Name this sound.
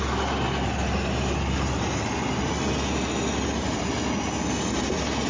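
vehicle engine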